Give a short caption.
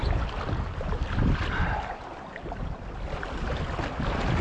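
Sea water washing and splashing over rocks, rising and falling in a few louder surges, with wind buffeting the microphone.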